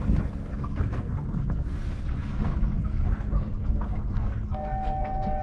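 Water rushing along the hull of a small sailing dinghy under way, with wind on the microphone and a steady low hum. A brief steady high tone sounds about four and a half seconds in, lasting about a second.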